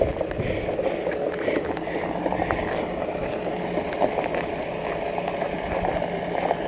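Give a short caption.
Mahindra Bolero Camper pickup's diesel engine running steadily at low speed, a low hum with a constant crunching of gravel and stones under it.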